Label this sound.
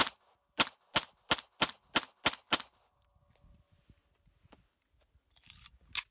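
pistol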